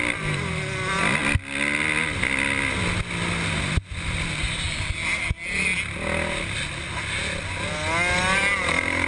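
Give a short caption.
Motocross dirt bike engine, heard from on board, revving up and down through the gears as it is ridden hard around the track. The sound dips sharply many times as the throttle is chopped.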